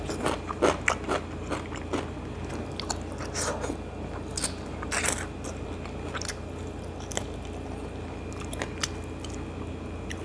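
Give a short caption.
Close-miked eating by hand: chewing and crunching bites of rice, chicken curry and raw vegetable, heard as scattered short wet clicks.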